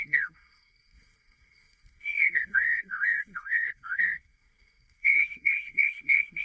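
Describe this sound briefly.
A person whistling loud, bird-like phrases close to the microphone. About seven short bursts are separated by pauses: slurred rising-and-falling notes, a quick run of repeated notes, and one long, slowly falling note. A steady, high insect drone runs underneath.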